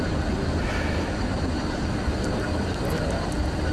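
Steady low background hum and rumble, with a couple of faint ticks past the middle.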